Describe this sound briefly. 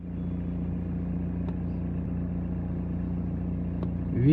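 Steady car engine and road hum heard from inside a vehicle.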